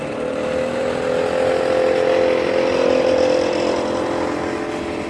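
A small engine running at a steady speed with an even hum, growing louder to a peak about halfway through and then easing off.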